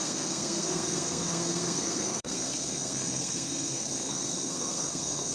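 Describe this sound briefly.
Steady high-pitched drone of insects in the trees, over a low background murmur of distant voices and traffic.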